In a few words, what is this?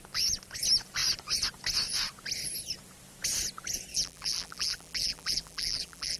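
human squeaking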